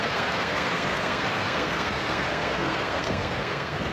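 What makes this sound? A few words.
crowd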